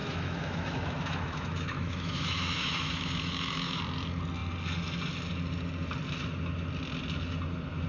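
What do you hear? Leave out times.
Hyundai wheeled excavator's diesel engine running steadily, with the brush mulcher head on its boom grinding through roadside brush.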